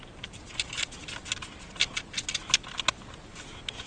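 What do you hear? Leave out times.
Ratcheting screwdriver clicking in irregular bursts of sharp ticks as it drives the grip screw into revolver grips.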